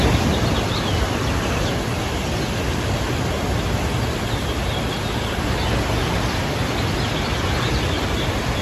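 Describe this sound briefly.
Steady rushing outdoor noise, with faint bird chirps now and then.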